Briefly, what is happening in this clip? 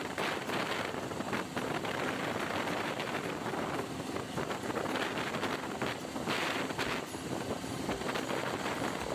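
Steady wind rushing over the microphone of a camera on a moving motorcycle, with the bike's engine and tyres running underneath.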